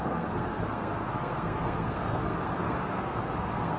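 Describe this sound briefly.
Steady, even background rumble and hiss with no distinct events.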